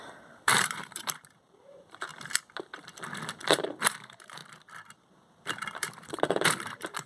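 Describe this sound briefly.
Plastic toy trains and their hook couplings being handled: scattered clicks, knocks and short scrapes.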